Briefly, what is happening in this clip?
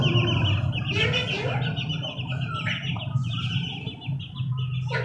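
Aseel chickens clucking in short, irregular calls.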